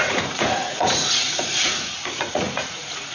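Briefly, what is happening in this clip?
Wooden spatula stirring creamy button mushrooms in an aluminium pot, scraping and knocking against the pot now and then over the steady sizzle of the food cooking.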